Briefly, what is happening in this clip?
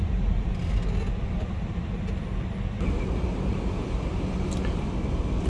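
Steady low rumble of a car running at low speed, heard from inside the cabin.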